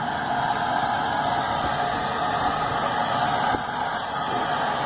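Eurocopter EC135 air ambulance helicopter running on the ground: a steady turbine whine over the noise of the turning rotors.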